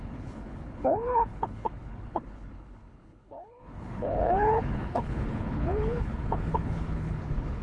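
Chicken clucking: a string of short calls that rise and fall, over a steady low background noise. The sound dips away briefly about three seconds in, then the clucking resumes.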